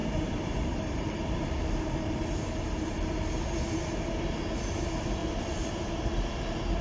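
A train running on the tracks out of view: a steady rumble with a low hum and brief high wheel squeals about once a second.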